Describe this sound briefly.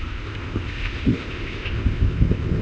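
Fishing boat's engine running under wind buffeting the microphone, with a steady hiss and splash of water spraying onto the sea alongside the hull.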